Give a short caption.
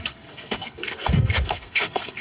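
Knife blade scraping and chipping at hard, dry soil in a quick, irregular run of short rasping scrapes.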